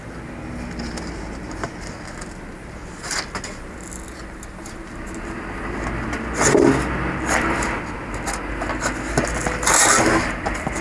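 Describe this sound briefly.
A road-works barrier pole with a heavy round base is handled on concrete pavement and set upright. Its base and pole rub and scrape on the ground.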